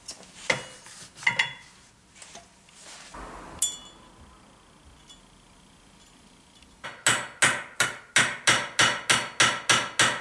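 A quick run of about fifteen light hammer taps, about four a second, driving a crankshaft seal into a Motobecane AV7 moped engine crankcase half. Before the taps come a few scattered knocks of parts being handled on the bench.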